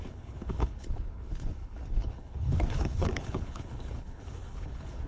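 Wind rumbling on the microphone while a person walks, with a few footsteps through dry grass and onto a paved path, the loudest about a second in and around three seconds in.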